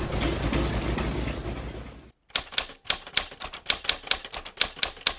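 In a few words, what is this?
typewriter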